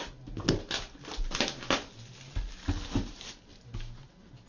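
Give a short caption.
Clear plastic shrink-wrap being torn off a trading card box and crinkled in the hands, a string of short rips and rustles.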